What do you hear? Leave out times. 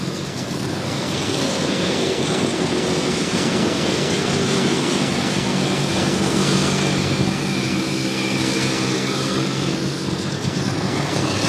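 Motorcycle engines running at a steady speed, a continuous drone with no rise or fall in pitch.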